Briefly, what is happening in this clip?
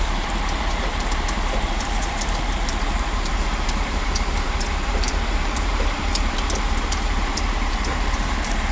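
Steady low rumble of parked fire trucks' diesel engines idling, with a few short clicks.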